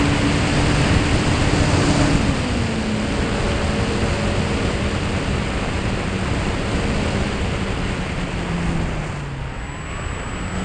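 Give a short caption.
Onboard sound of a Parkzone Mustang RC plane in flight: the brushless electric motor and propeller hum under heavy wind rush over the airframe-mounted microphone.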